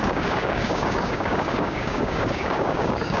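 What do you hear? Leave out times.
New York City subway train running through a tunnel, heard from a camera mounted outside the car: a loud, steady rushing noise of the train with wind buffeting the microphone.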